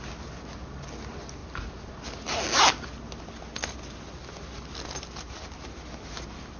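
Small zipper on a plush toy's fleece coat pulled in one quick, half-second zip about two seconds in, with a few faint clicks and handling rustles of the plush fabric around it.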